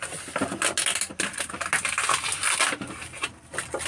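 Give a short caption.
Cardboard box being handled and opened: irregular scraping and rustling of the carton, with scattered sharp knocks.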